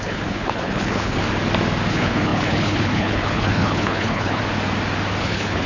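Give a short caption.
Steady outdoor background hiss with a faint low hum, under soft rustles and light scrapes of a spoon scooping wood shavings into a metal pot.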